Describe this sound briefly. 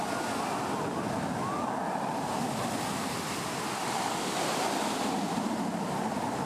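Jet noise from an F/A-18 fighter's twin engines as it flies its display: a loud, continuous rush.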